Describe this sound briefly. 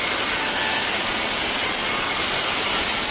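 Handheld electric angle grinder cutting a ceramic floor tile.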